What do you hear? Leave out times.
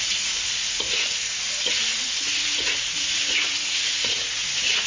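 Pork belly pieces sizzling loudly in hot oil in a wok at medium heat.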